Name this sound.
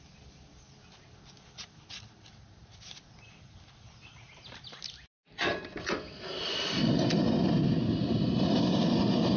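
gas burner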